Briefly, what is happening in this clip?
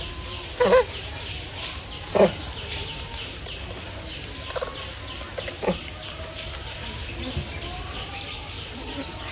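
Scattered short animal calls.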